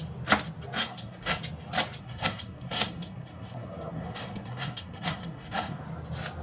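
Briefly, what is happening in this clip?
Kitchen knife chopping an onion on a cutting board.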